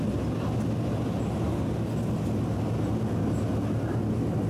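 Cabin noise inside an East Rail Line MLR (Metro Cammell) electric multiple unit running along the line: a steady, even rumble of motors and wheels on rail. The beat (拍子) of its traction motors stands out because one motor is faulty.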